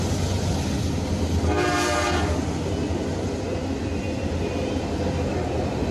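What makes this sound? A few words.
train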